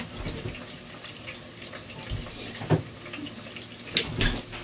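Kitchen sounds at the stove: a steady watery hiss with a sharp knock of cookware about two and a half seconds in and two more about a second and a half later.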